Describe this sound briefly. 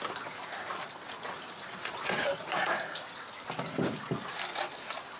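Gloved hands breaking out sand molds packed in tin cans after an aluminium casting.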